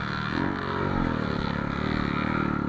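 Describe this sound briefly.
Off-road motorcycle engine running on a dirt trail, its pitch rising and falling as the throttle is worked.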